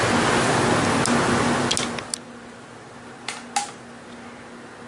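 Several sharp clicks and light taps of small FPV camera modules being handled, over a faint hiss that cuts out about two seconds in.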